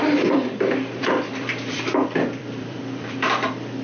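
Small hard objects clinking and clattering in a wooden vanity drawer as a toddler rummages through it: about half a dozen irregular knocks and clinks, the last near the end.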